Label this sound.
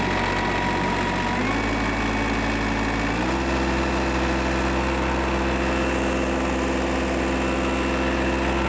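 diesel engine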